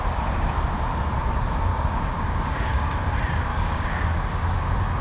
Brussels Heysel, Place de Belgique, under the flag